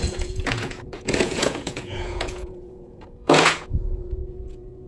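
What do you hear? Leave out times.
Plastic upright vacuum cleaners being handled and moved.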